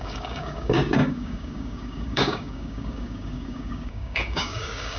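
Metal pot lids knocking against stainless-steel saucepans: a few sharp clinks, the loudest pair about a second in, then single knocks near the middle and near the end, as a lid goes onto one pot and the other pot's lid is taken up by its knob.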